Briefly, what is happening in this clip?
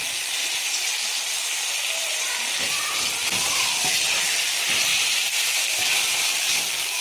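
Beef pieces and sliced onions sizzling in hot oil in an aluminium pot while a spatula stirs them, a steady hiss with a few sharp clicks now and then.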